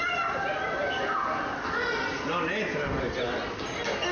Different perspectives: II D - Torre D'arese, Italy - life in the village - II - perspective D
Kids playing in a nearby house, some other kids arriving, some boys in the park area. In the background sounds from animals (perspective II A) and, more distant, a football training (perspective II C)
Torre D'arese Province of Pavia, Italy